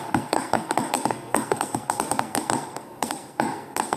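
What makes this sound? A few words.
tapping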